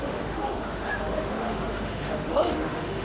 North City, Dublín, Irlanda - Earl Street North Multilingual
People walking through this passage heading Saint Patrick's parade route